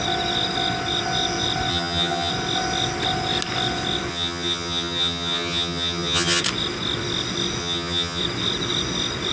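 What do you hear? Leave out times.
Crickets chirping in a steady, fast pulsing trill.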